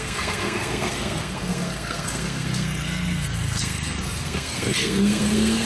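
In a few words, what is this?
vehicle engine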